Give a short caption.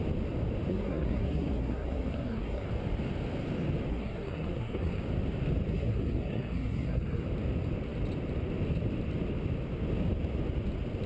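Wind buffeting the microphone of a cyclist's helmet camera while riding: a steady, low rushing noise.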